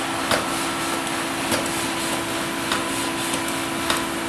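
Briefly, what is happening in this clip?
TORO humanoid robot at work: a steady machine hum with two constant low tones.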